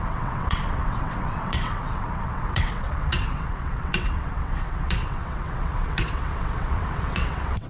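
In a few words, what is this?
hammer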